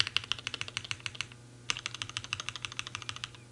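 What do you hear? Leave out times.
Typing on a 60% mechanical keyboard with Cherry MX Black (retooled) linear switches lubed with Krytox 205g0, mounted on an aluminium half-plate with PBT keycaps.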